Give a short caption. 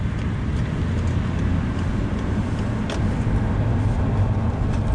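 A car driving at town speed, heard from inside: steady engine and tyre road noise.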